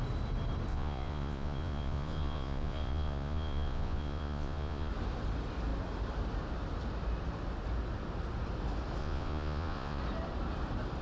Brussels, Place Louise, Wind in the wires
At the tram stop, cold and windy, the wires aboves start moving one against another.
PCM-M10 internal microphones.